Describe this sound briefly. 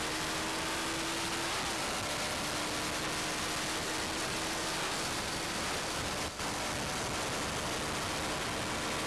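Honda CBR1100XX Blackbird's water-cooled inline-four engine running hard at high speed.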